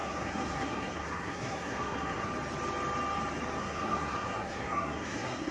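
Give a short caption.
Machinery of a fish and pet feed processing plant running: a steady mechanical drone with several steady whining tones over it.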